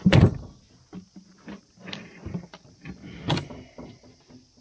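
Heavy metal mower gearbox parts being handled on a wooden truck bed: a loud knock about a third of a second in, then scattered clunks and clicks, with another sharp knock about three and a half seconds in. Crickets chirp steadily and faintly behind.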